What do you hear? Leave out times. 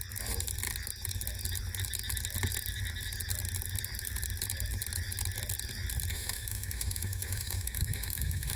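Wood fire crackling: a dense, steady run of small pops and snaps over a low rumble.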